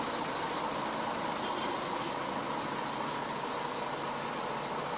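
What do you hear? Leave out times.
Coach bus diesel engines running as the buses manoeuvre, over a steady hiss of rain.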